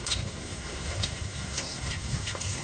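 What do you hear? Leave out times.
Chopsticks and spoons tapping and clinking against stainless steel bowls and pots during a meal: scattered light clicks.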